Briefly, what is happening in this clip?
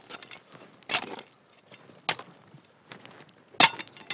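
Boot footsteps crunching on dry, stony ground, an irregular series of sharp steps with light metallic clinks of carried gear.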